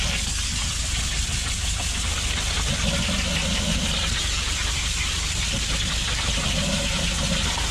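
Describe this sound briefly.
High-pressure drain jetter wand spraying a steady jet of water that hisses and splatters onto paving and a floor drain grate, with a steady engine hum from the jetter underneath.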